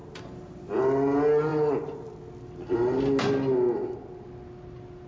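Longhorn heifers mooing: two long moos of about a second each, about a second in and again about three seconds in.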